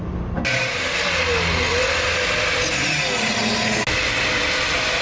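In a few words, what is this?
angle grinder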